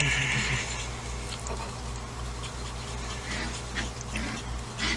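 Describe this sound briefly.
Palette knife softly scraping and smearing thick mixed watercolor paint on a glass plate, in faint scattered strokes over a steady low hum.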